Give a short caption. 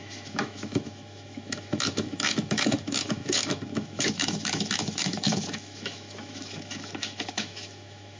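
Bursts of rapid light clicking and rattling: a ratchet driver undoing small size 8 hex-head screws and the screws and plastic ECU box lid being handled.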